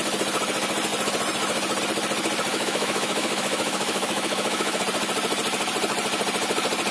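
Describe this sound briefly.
Sawmill table circular saw with a 60 cm zigzag (alternately set) tooth blade running steadily while a wooden slab is fed through it lengthwise, ripping a 2-inch plank. The saw's drive drones evenly throughout, with no pauses.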